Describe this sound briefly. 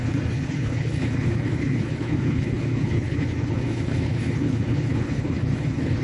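Steady low hum inside a light-rail train standing at a station, from the car's running equipment.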